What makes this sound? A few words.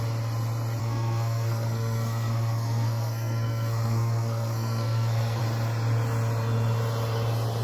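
power sprayer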